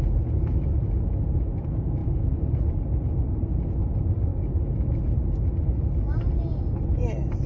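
Steady low rumble of road and wind noise inside a moving car's cabin.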